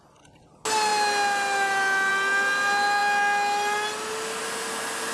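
Router in a router table, fitted with an edge-forming bit, running and cutting a profile into a scrap of MDF: a steady high whine with a hiss of cutting. It starts suddenly about a second in and eases a little in level after about four seconds, its pitch creeping up slightly near the end.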